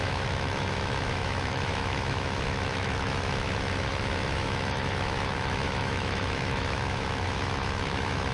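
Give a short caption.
Vittorazi Moster 185 single-cylinder two-stroke paramotor engine and propeller running steadily in flight.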